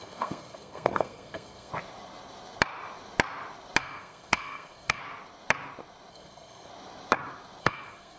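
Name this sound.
ice spud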